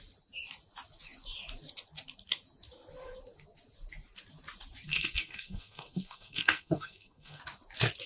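Thin plastic seed-starter cups being folded and pressed into a card holder: crinkling with a run of sharp clicks and snaps, the loudest a few about four and a half, six and a half and seven and a half seconds in.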